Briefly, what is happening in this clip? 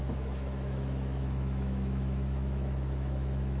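Zoo tram's engine running steadily as the tram drives along, a low, even drone throughout.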